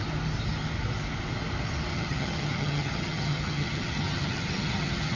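Steady city street traffic: a low engine hum over an even hiss.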